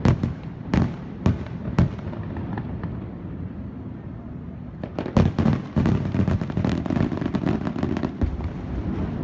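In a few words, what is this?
fireworks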